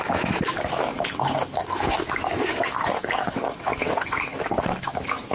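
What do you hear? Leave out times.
A person biting and chewing watermelon and konjac jelly close to the microphone: a steady run of irregular mouth clicks and smacks.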